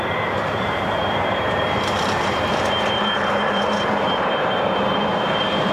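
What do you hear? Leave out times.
Boeing 777-300ER's GE90 turbofan engines running on a low approach, a steady jet roar with a high fan whine that drops in pitch as the airliner passes low overhead. Later a rising tone as the engines spool up and the aircraft climbs away.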